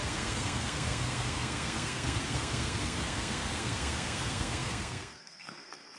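Steady rush of the Little River's water at The Sinks, which cuts off suddenly about five seconds in. Faint footsteps on a dirt trail follow.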